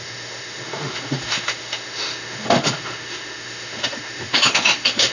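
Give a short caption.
Steady electrical hum with scattered faint clicks.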